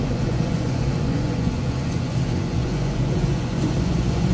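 Rice combine harvester's diesel engine running at a steady speed, a low even hum with no change in pitch.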